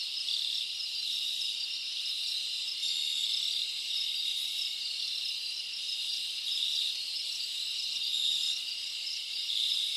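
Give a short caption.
Steady, unbroken chorus of chirping insects, many overlapping in a fast, even pulsing.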